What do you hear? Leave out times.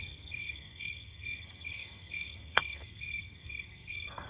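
Night-time frog chorus.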